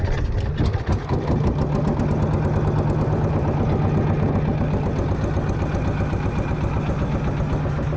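Small wooden boat's inboard engine being hand-cranked, catching about one and a half seconds in and then running steadily with an even, rapid beat.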